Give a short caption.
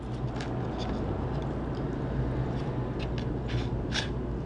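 A steady low background hum, with a few light clicks and soft scrapes from someone eating breakfast at a table.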